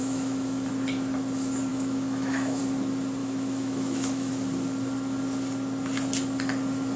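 A steady low hum, with faint scuffs and clicks from a Jack Russell terrier and a white dog play-wrestling on a rug over a tiled floor; one sharper click comes about three-quarters of the way through. No growls or barks.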